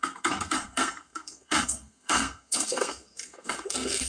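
Chunks of raw tapioca (cassava) pushed by hand from an enamel bowl into a steel pot of water, in a quick, irregular run of knocks and splashes, about four a second.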